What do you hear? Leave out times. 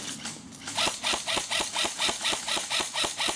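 M4-style airsoft carbine firing on full auto: rapid, evenly spaced shots in about six bursts.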